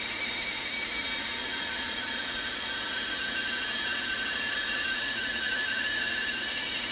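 Shortwave static hissing from a vintage National NC-173 receiver tuned to 20 metres, with a faint radioteletype signal's steady tones in the noise. The tuning is weak, with the beat frequency oscillator possibly set wrong.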